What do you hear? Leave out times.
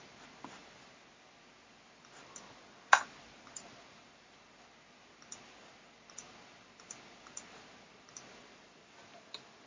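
Typing on a computer keyboard in a few quick bursts, with scattered single clicks between them.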